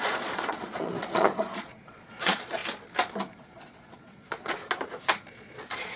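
Clear plastic packaging sleeve and tray being handled by hand: irregular crinkles and sharp clicks of stiff plastic.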